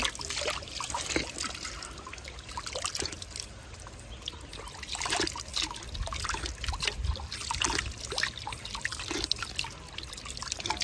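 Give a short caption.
Water trickling in a small stream.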